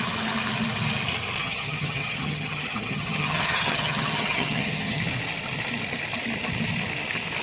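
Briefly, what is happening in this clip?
Marinated chicken leg pieces deep-frying in hot oil in a kadai.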